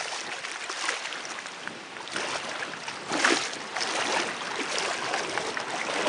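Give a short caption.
Shallow seawater sloshing and swishing around a person's legs as he wades toward shore, in irregular surges, against a steady background of wind and small waves.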